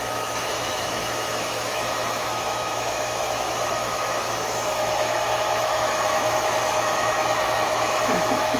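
Handheld hair dryer without a diffuser blowing steadily: a rush of air with a steady whine, getting a little louder about halfway through.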